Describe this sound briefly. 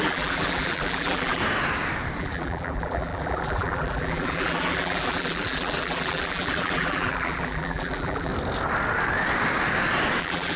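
A Multiplex EasyStar II RC plane's electric motor and pusher propeller whine steadily under power.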